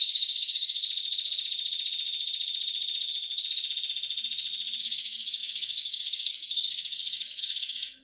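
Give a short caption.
Female ashy tailorbird (red-headed tailorbird) giving long, rapid, rattling trills.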